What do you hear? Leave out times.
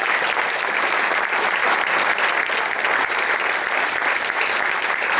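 Audience applauding, dense and steady clapping from many hands.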